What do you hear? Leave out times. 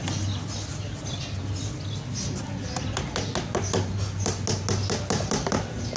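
Hammer tapping a thin bamboo stake into the ground.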